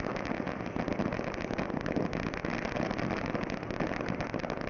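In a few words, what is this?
firecrackers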